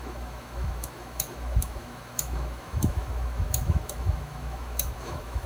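Pencil tip ticking against sketchbook paper in short, light strokes: several sharp, irregularly spaced ticks, with soft low bumps of the hand resting and moving on the page.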